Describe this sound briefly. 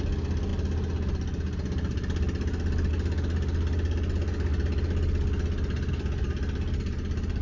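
A small passenger ferry's engine running steadily with a low, even drone, heard from on board.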